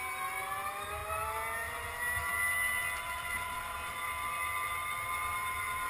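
Go-kart motor heard from the driver's seat, its whining tone falling as the kart goes through a curve, then rising as it accelerates and holding on the straight. A brief low thump right at the start.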